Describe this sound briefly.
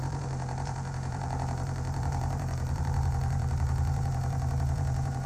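1941 Bridgeport J-head milling machine running a face mill across a steel bar, a steady machine hum under the noise of the cut.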